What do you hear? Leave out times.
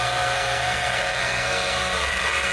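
Small electric gear motors of a Huina RC toy excavator whining as the boom, arm and bucket dig and the upper body swings, the pitch stepping up and down as different motors start and stop.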